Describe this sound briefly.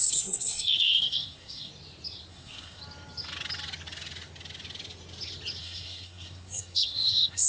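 Several small songbirds singing in turns, a mix of quick chirps and rapid trills, phrase after phrase with short pauses between.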